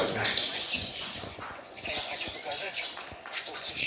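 Corgi claws clicking and scrabbling on a hard floor as the dogs play, a scatter of short sharp ticks.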